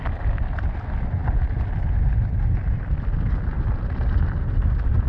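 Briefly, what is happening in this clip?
Wind buffeting the microphone of a helmet-mounted action camera as an electric mountain bike rolls along a gravel track, its tyres crunching over loose stones, with a few brief knocks from the rough surface.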